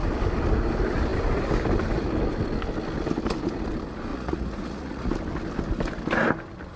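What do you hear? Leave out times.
Mountain bike rolling fast over a dirt singletrack: tyre rumble and the rattle of the bike over bumps, with wind buffeting the microphone and scattered sharp clicks.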